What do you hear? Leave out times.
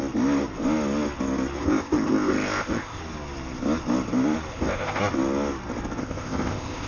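KTM 200 XC-W two-stroke dirt bike engine being ridden hard, its revs rising and falling over and over as the throttle opens and closes.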